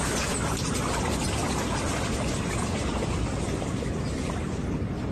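Shallow seawater lapping and trickling, a steady wash with a low rumble beneath and a few faint splashy ticks about half a second in.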